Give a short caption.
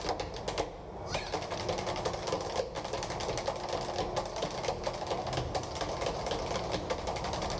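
Tap shoes striking wooden boards in fast, continuous rhythmic taps from two dancers, over a steady rumble of subway station noise.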